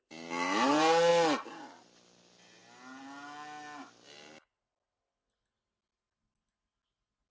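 Recorded cow mooing, played back as a sound clip: one loud moo of over a second, then a second, softer moo.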